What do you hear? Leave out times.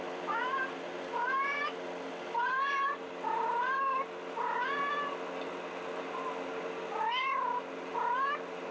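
Recorded kitten meows played through a phone speaker.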